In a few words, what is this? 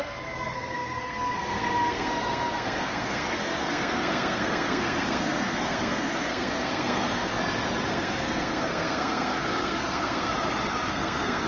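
freight train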